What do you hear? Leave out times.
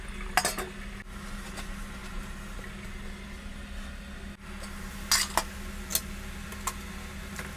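Water boiling in a steamer pot, with sharp metal clinks and knocks from the pot, steaming rack and a wire plate lifter as a plate of steamed fish is lifted out.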